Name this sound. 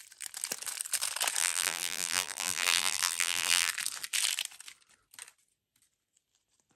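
candy wrapper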